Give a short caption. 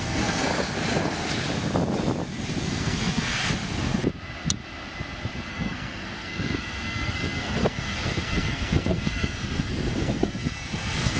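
Jet airliner engines at high power on the runway.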